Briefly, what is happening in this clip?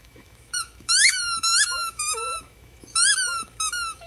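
Squeaker inside a plush dog toy squeaking as a Vizsla puppy chews it.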